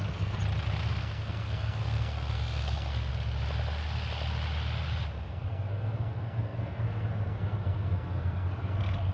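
A heavy engine running steadily with a deep drone, under a broad hiss that falls away about five seconds in.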